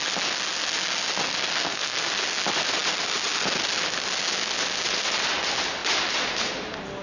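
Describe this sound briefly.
New Year's fireworks and firecrackers going off in a dense, continuous crackle.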